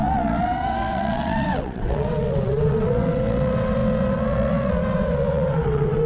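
FPV racing quadcopter's brushless motors whining loudly. About one and a half seconds in, the pitch drops sharply as the throttle is cut, then climbs back and holds steady.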